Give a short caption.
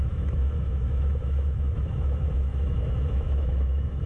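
Yamaha YZF-R3's 321 cc parallel-twin engine running at a steady cruise, mixed with heavy wind rumble on the microphone. The sound holds even throughout, with no gear changes or revving.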